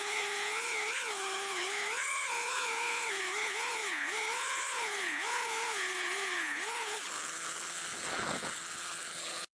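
Two-stroke chainsaw mounted in a chainsaw mill, running at high revs and cutting through a log, its pitch dipping again and again as the chain loads up in the wood. About seven seconds in it drops to a much lower note, then cuts off suddenly near the end.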